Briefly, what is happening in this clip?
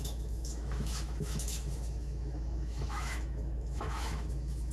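Kitchen knife slicing raw chicken breast into strips on a wooden cutting board: irregular soft knocks of the blade reaching the board, with a few sharper taps among them.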